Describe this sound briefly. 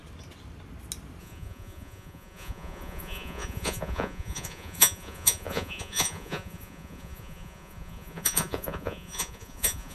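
Small steel pieces clinking, knocking and scraping against a steel anvil and vise as the stainless steel pipe casing is worked off a forge-welded tool-steel billet.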